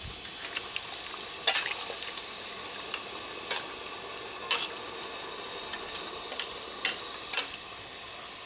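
A metal ladle stirring thick curry in a stainless steel pot, clinking sharply against the pot a handful of times, over a steady hiss from the pot on the burner.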